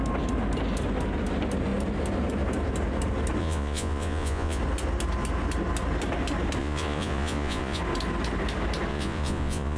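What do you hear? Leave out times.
A GE B39-8E and an EMD GP38 diesel locomotive backing up, their engines giving a steady low rumble throughout.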